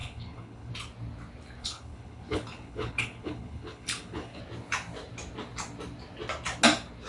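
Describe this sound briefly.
Irregular small clicks and taps of chopsticks and a metal spoon against bowls and a plastic food container, mixed with the chewing and lip-smacking of people eating.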